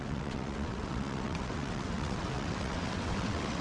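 Mountain stream rushing over rocks: a steady wash of water noise, with a few faint ticks.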